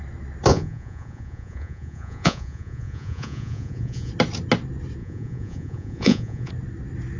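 A female northern cardinal pecking and striking at window glass from outside: five sharp, irregular taps, two of them in quick succession about halfway through, with a couple of fainter taps after.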